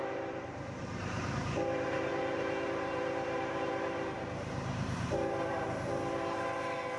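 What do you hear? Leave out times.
Locomotive air horn sounding a chord of several tones in three long blasts with short breaks between them.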